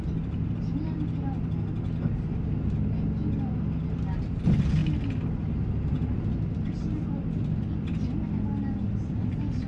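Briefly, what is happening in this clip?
Isuzu Erga Mio (PDG-LR234J2) city bus's diesel engine running under way, its pitch climbing and dropping several times as the bus accelerates and changes gear.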